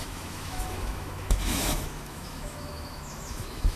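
Embroidery floss being pulled through linen held taut in an embroidery hoop: a short rasping rub about one and a half seconds in, with a faint tick near the end.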